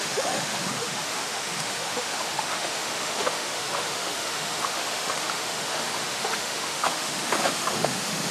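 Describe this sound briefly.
Wind buffeting the microphone over choppy water lapping and splashing around an inflatable boat.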